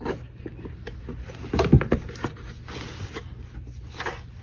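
Hands handling a rigid cardboard perfume presentation box and its paper insert: scattered taps, scrapes and paper rustles, the loudest cluster about two seconds in.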